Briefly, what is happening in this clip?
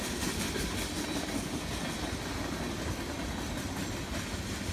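Freight cars of a BNSF manifest train rolling past close by: a loud, steady rumble with the wheels clicking over the rail joints.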